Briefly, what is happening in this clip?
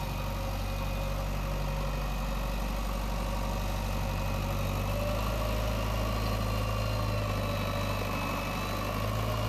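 JCB 3DX backhoe loader's diesel engine running steadily under throttle, its note stepping up and down as it moves.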